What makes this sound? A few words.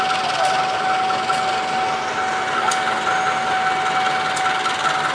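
locomotive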